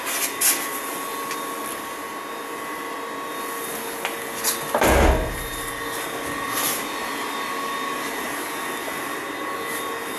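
A car door on a 1980 BMW 316 swung shut with one solid thump about four and a half seconds in, a small click just before it, over a steady faint hum.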